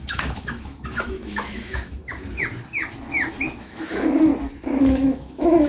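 Chihuahua puppies squeaking: a quick run of short, high, falling squeaks, then lower whining cries in the second half, with a few light clicks early on.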